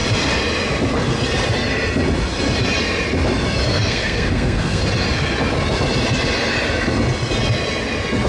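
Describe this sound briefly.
Intermodal freight cars loaded with trailers and containers rolling past at speed: a dense rumble with a steady rhythmic clatter of wheels over the rail and wavering high wheel squeals.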